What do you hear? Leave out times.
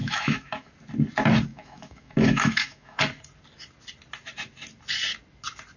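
Handling noises from wiring the terminal box of an electric water pump motor: scattered knocks and thunks as the cable and wires bump the plastic casing, with scrapes and rustles of wire between them, two of the knocks louder than the rest.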